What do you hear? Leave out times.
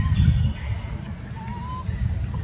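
Tropical forest ambience: a steady high drone of insects, with a few short rising chirps and irregular low rumbles scattered through it.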